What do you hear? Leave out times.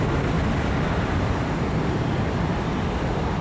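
Airbus A320's twin IAE V2500 turbofan engines at takeoff climb power as the airliner climbs away.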